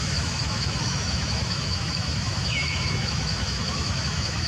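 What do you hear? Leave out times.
Outdoor woodland ambience: a steady high-pitched insect drone over a low, even rumble, with a bird giving four short falling calls.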